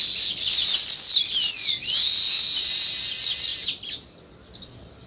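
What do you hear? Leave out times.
A flock of baya weaver birds chattering in a dense, high-pitched twittering chorus.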